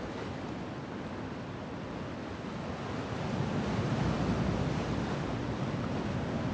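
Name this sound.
ocean waves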